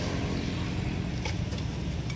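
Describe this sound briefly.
Steady low engine hum, with a few light clinks of a metal spoon against a glass as a drink is stirred and poured.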